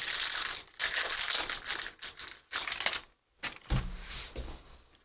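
Foil wrapper of a Panini Prizm football card pack being torn open and crinkled, in several short crackling bursts. About three and a half seconds in comes a dull thump with more crinkling as the cards are pulled out.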